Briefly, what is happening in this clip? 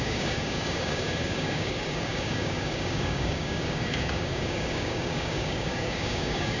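MD-82 airliner's Pratt & Whitney JT8D jet engines idling: a steady rushing noise with a high, even whine.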